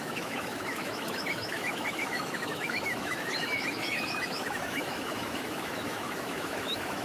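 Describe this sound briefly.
Waterfall rushing steadily, with wild birds chirping and trilling over it in many quick runs of high notes.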